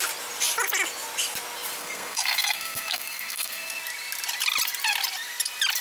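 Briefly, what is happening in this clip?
Irregular light metal clinks and scrapes, with rustling, from hand tools being handled against the cast iron lathe headstock. A few of the clinks leave a faint ring.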